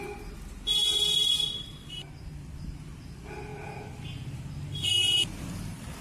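A horn honks twice in buzzy blasts, the first about a second long, the second shorter about five seconds in, over a low steady rumble.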